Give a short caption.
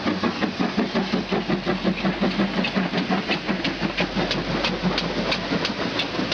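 Steam locomotive sound.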